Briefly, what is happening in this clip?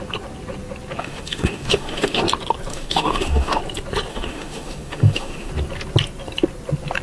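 Close-miked chewing of a mouthful of rice and raw watercress, with soft wet mouth clicks and a few crisp crunches.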